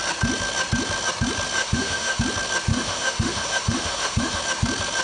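Opel 1.6 Z16XER four-cylinder petrol engine being cranked over on its starter for a compression test, a steady whine with an even low pulse about twice a second as the cylinders come up on compression. The gauge on the third cylinder builds to 9 kg/cm², the same as the other cylinders: even compression.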